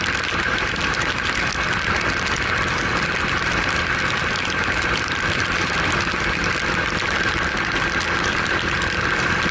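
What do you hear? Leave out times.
A 150cc single-cylinder Yamaha motorcycle engine running steadily at cruising speed. Wind and rain noise over the microphone and the hiss of tyres on the wet road are mixed in.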